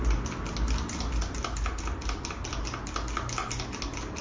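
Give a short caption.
Homemade mayonnaise of egg and olive oil being beaten by hand in a small glass bowl.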